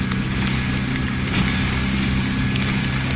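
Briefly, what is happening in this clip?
Outboard motor of an inflatable boat running under way. Its engine note holds steady and shifts pitch a few times as the throttle changes. Wind and water rush underneath, with occasional knocks of the hull on the chop.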